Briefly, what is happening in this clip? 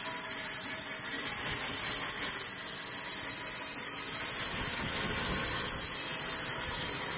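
Large belt-driven vertical band saw ripping a koroi (siris) log: a steady, loud hiss of the blade cutting through the wood over the running saw.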